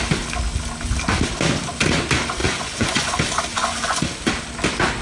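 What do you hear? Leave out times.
Wild apples dropping out of a tree being shaken with a long picking pole, landing on plastic tarps and grass in a scatter of irregular thuds.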